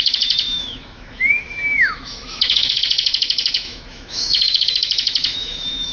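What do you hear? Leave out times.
Bar-winged prinia (ciblek) singing at full intensity, 'ngebren'.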